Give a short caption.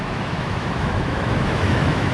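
Waves breaking on a sandy beach.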